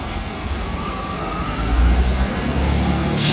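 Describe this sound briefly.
Class 158 diesel multiple unit pulling away under power, its diesel engines running and fading as the train draws off.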